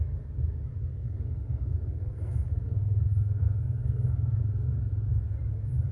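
A steady low rumble with nothing higher in pitch above it, and a faint click about two and a half seconds in.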